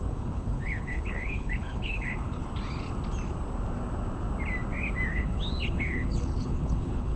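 A songbird singing faintly: two short phrases of quick chirping, gliding notes, the first about a second in and the second about five seconds in, over low background noise.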